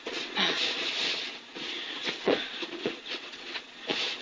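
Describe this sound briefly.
Vinyl seat cover rustling and crinkling as it is pulled and stretched over the four-wheeler seat by hand.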